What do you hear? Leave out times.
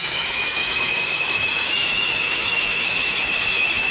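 Aircraft turbine engine running with a high-pitched whine over a steady rush of noise.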